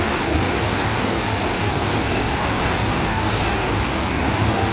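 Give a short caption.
Shallow mountain river running over stones and riffles: a steady rush of flowing water.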